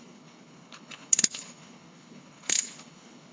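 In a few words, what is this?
ratchet wrench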